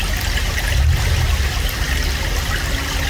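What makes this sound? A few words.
stream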